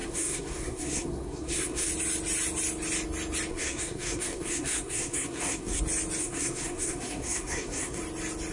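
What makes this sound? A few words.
spray gun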